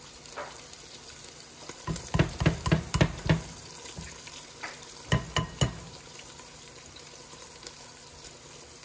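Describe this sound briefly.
Beef shanks sizzling steadily as they brown in olive oil in a Dutch oven.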